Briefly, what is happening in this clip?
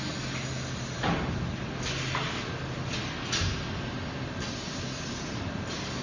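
Automatic high-frequency PVC welding machine running.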